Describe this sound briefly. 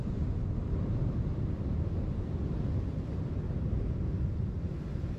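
Surf breaking and washing against a rocky shoreline, a steady rushing noise, with wind buffeting the microphone.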